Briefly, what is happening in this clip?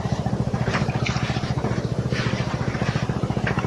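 A small engine running steadily with a fast, even low pulse, as at idle, with a few faint clicks and knocks over it.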